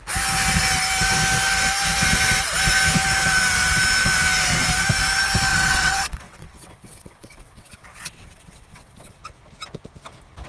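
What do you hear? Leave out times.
Stiff brush scrubbed by hand over a cast aluminium Toyota 7A-FE valve cover, a rough rasping in three stretches split by abrupt cuts.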